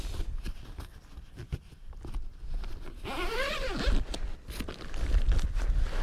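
Door zipper of a Clam C360 fabric ice-fishing hub being unzipped: a run of short ragged zips, with one longer smooth pull about three seconds in that rises and falls in pitch, and a low rumble underneath.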